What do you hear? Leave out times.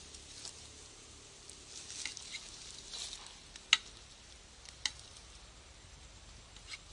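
A knife scraping wax cappings off honeycomb frames into a steel pan, in short spells of scraping. A few sharp metallic clicks and knocks stand out.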